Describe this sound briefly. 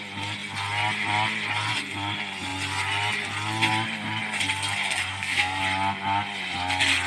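Small vehicle engine running steadily at low speed, its pitch wavering slightly up and down.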